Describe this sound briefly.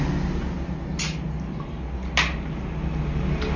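Wet mouth sounds of someone eating soft star apple pulp off a spoon, with four short sharp clicks spread through it.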